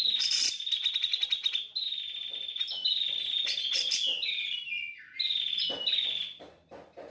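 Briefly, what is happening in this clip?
Grey-cheeked bulbul (cucak jenggot) singing in long runs of rapid chattering trills, with a few falling notes.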